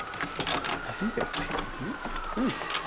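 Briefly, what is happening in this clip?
Irregular small clicks and taps of hands and a small tool working bolts and clamps on a car's air-intake MAF adapter and duct hose.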